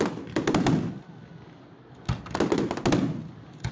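Aerial fireworks shells bursting in quick clusters of sharp bangs with rumbling booms, one cluster in the first second and another about two and a half seconds in.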